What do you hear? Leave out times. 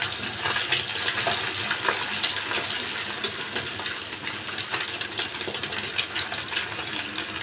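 Whole fish frying in hot oil in a kadai.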